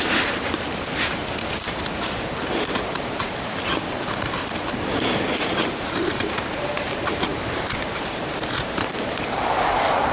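Knife shaving thin curls off a stick of dry wood to make feather sticks: soft scraping strokes with scattered sharp clicks.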